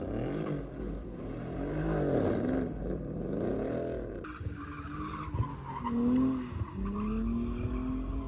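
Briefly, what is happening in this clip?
A car drifting.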